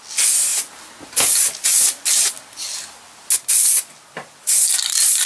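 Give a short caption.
Aerosol spray-paint can spraying in short hissing bursts, about eight of them.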